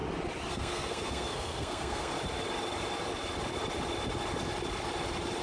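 iRobot Roomba i7 robot vacuum running, a steady mechanical whir with a thin high whine that sets in about half a second in and holds steady.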